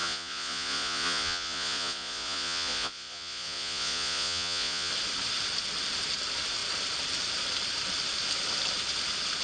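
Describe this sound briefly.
Heavy rain pouring onto grass, concrete and puddles.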